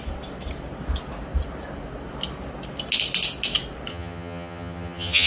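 Crimping pliers clicking as they squeeze a straight metal sleeve shut on thick nylon fishing line: a quick run of sharp clicks about two and a half seconds in and another near the end, with a few softer ticks earlier.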